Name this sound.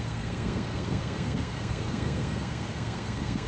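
train horn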